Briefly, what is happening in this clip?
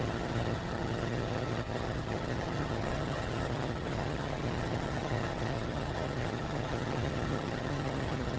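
TVS Raider 125's single-cylinder engine at full throttle, accelerating hard with the pitch climbing in each gear.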